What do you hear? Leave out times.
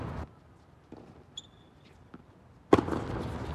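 Tennis rackets striking the ball in a doubles rally on a hard court.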